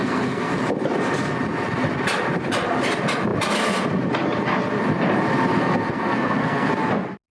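Wheel loader's diesel engine running as the machine creeps along a railway flatcar, with several sharp clanks in the middle. The sound cuts off suddenly near the end.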